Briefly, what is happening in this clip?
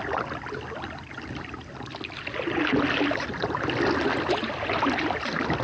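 Kayak paddle strokes dipping and splashing in slow river water, swelling and fading with each stroke.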